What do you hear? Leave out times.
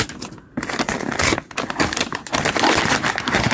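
Gift wrapping paper being torn off by hand and crumpled, in repeated rips and rustles, some short and some drawn out.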